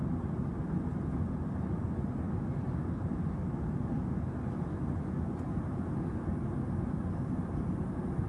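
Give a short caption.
Airplane cabin noise in flight: the steady, deep, unchanging roar of the engines and rushing air heard from inside the cabin, with a faint high whine that comes and goes.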